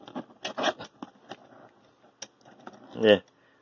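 Plastic Transformers action figure being handled and posed: a run of small clicks and scrapes from its joints and plastic parts as it is set to stand, dying away after about two seconds.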